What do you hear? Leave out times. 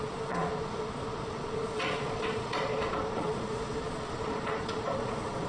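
Scattered sharp metal clicks and taps, about six in all, from a bolt with its washer and a hex key being handled and fitted into a wooden chair frame, over a faint steady hum.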